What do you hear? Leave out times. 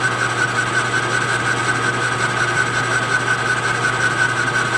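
Grizzly G0776 gunsmithing lathe running steadily while a boring bar, fed by hand, cuts and trues the worn bore of a cast iron pulley: a constant motor hum with the rasping of the cut.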